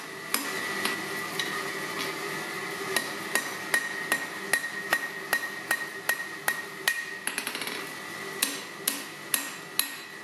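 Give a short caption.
Hand hammer striking a hot cut chisel to split a red-hot steel bar on an anvil, about eight separate ringing blows with pauses between.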